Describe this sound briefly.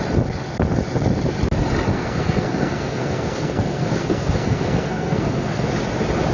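Rehman Baba Express passenger coach running at speed, heard from an open window: a steady rumble and clatter of wheels on the track, mixed with wind buffeting the microphone.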